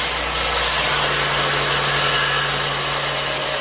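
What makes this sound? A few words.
belt grinder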